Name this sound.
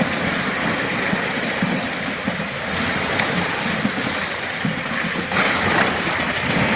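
concrete pump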